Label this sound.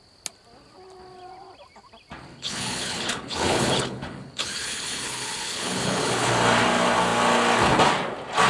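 drill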